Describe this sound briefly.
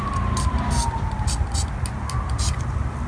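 Aerosol spray paint can hissing in many short, quick bursts, dusting light coats of paint, in two clusters.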